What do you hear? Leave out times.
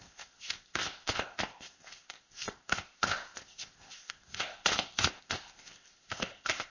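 A deck of fortune-telling cards shuffled by hand.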